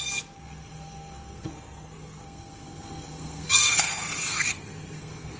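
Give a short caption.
Bandsaw cutting through a whole fish.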